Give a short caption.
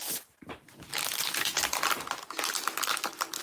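Clear plastic bags crinkling and rustling as hands fill and fold them, an irregular crackle that keeps on with short pauses.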